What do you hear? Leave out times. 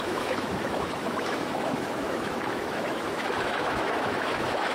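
River water flowing with broken ice floes drifting in the spring ice break-up.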